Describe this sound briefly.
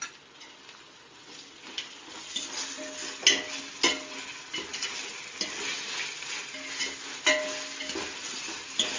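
Sliced onions and ginger-garlic paste frying in a stainless steel pot while a steel ladle stirs them, scraping and clinking against the pot.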